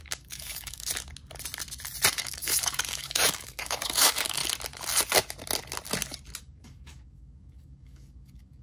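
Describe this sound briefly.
Foil wrapper of a Disney Lorcana booster pack being torn open and crinkled in the hands: a dense crackling rustle with several sharp, louder tears.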